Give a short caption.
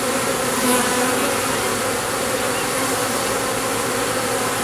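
A honeybee swarm buzzing steadily as it moves into a swarm trap box, with many bees in the air around the entrance. The buzz swells louder now and then.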